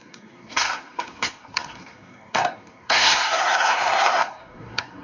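A few clicks and knocks of handling a National EZ3511 cordless circular saw, then the saw runs for about a second and a half and winds down. It makes a noise that the owner puts down to the blade not yet being tightened.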